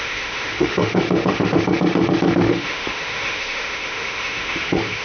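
Metal loaf pan full of cake batter tapped and jiggled against the counter: a rapid run of knocks, about ten a second for two seconds, then a single knock later on. The knocking settles the batter and drives out its air bubbles before baking.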